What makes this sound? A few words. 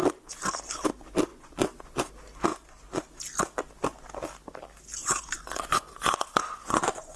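chewing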